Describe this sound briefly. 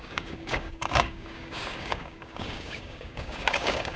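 Knocks, clatter and rustling as a blower door is taken down from a doorway: the fan is lifted out and the frame and nylon panel are handled, with footsteps.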